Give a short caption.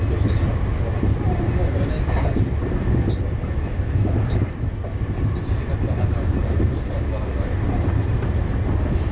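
Meitetsu electric commuter train running along the track, heard from inside the front car: a steady low rumble of wheels on rail, with scattered clicks as the wheels pass rail joints.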